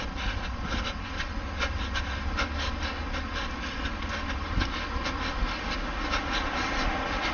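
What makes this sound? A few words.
footsteps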